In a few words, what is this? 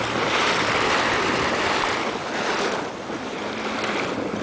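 water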